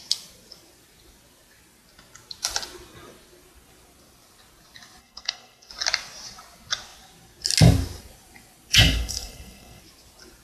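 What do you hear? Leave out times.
Stiff paper being handled and taped by hand: scattered clicks, crinkles and short rustles of the folded thick-paper pyramid and tape.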